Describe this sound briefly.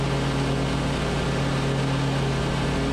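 Stand-on commercial lawn mower's air-cooled engine running steadily at mowing speed, with the blades cutting grass.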